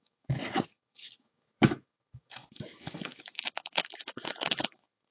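Upper Deck hockey card pack's shiny wrapper crinkling and tearing as gloved hands open it: a few separate crackles, a sharp one about one and a half seconds in, then a dense run of rapid crinkling.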